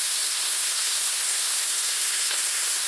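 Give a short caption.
Vegetables going into a hot, oiled cast-iron wok.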